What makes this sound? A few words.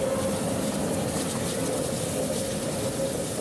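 steam locomotive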